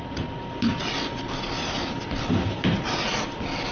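Leather edge beveler shaving along the edge of a vegetable-tanned leather strap: faint scraping, with a few sharper strokes about a second in and again between two and a half and three seconds.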